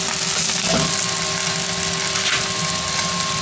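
Beef burger patties sizzling in their fat on a grill mat, a steady hiss with a few short crackling pops.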